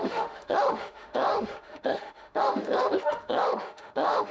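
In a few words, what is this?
dog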